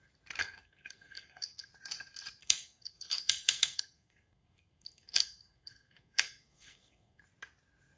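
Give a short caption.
Plastic clicking of a 3D-printed wind-up toy car being handled.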